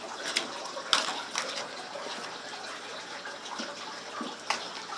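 Water running steadily through tubing during an aquarium water change. A few sharp clicks and taps come through it, the loudest about a second in.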